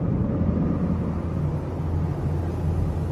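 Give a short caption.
Automatic tunnel car wash heard from inside the car: a steady rush of water spray and spinning cloth brushes against the body and glass, over a low machinery rumble.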